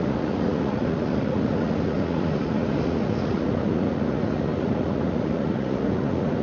Soundscapes > Urban
Saint Nazaire industrial harbour cranes 1
cranes, docks, engine, field-recording, harbour, industrial, machine, Montoir-de-Bretagne, Saint-Nazaire, soybeans